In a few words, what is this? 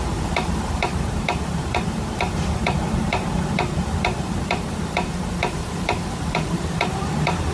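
solar toy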